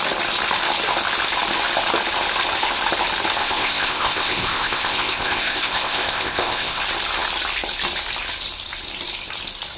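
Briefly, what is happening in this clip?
Eggplant chunks sizzling as they are deep-fried in hot oil in a wok.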